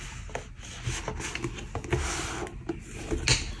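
A thick paper notebook being slid and pressed into a pebbled leather B6 planner cover: soft rubbing and rustling of paper and leather with small taps. A single sharp click sounds near the end.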